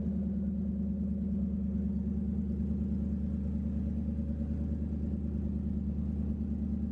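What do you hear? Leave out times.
Ford 5.0 Coyote V8 in an old-school Ford F-series pickup, idling steadily.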